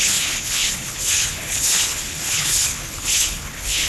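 Footsteps on a concrete path, a regular scuffing step about every two-thirds of a second.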